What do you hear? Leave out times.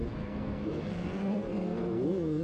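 Onboard sound of a 65cc two-stroke motocross bike's engine at race pace.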